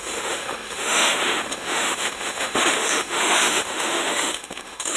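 Kitten gnawing on a raw chicken back, a faint run of irregular crunches as she chews the meat and bone.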